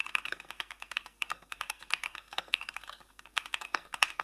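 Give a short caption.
Typing on an Ikki68 Aurora R2 65% mechanical keyboard with stock Alpaca linear switches, aluminium plate, Poron dampener kit, brass bottom weight and lubed, Holee-modded stabilizers. A fast run of keystrokes is broken now and then by short pauses.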